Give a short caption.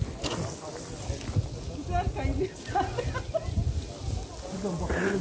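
Group of hikers' voices at a distance, mixed with scattered footsteps and scuffs on a dry, steep forest slope.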